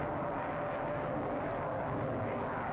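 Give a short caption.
Avro Vulcan XH558's four Rolls-Royce Olympus jet engines running loud overhead: a steady rushing noise with a held whine through it.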